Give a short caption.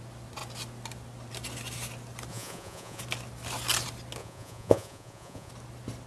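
Small paper tags being handled on a tabletop: soft rustling and shuffling of card, with a few light taps as tags are set down, over a faint steady low hum.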